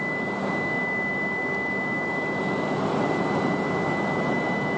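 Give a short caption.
E5 series Shinkansen train moving slowly along the platform, a steady low hum over a constant rumble.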